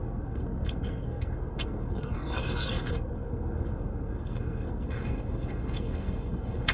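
Close-up eating sounds of birria tacos being chewed, with scattered wet mouth clicks and a short slurp of consommé about two and a half seconds in, over a steady low hum.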